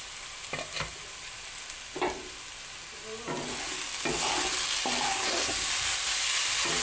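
A wooden spatula stirs and scrapes potatoes in thick spiced masala around a nonstick kadai, in separate strokes. The masala sizzles, and the sizzle grows louder about halfway through.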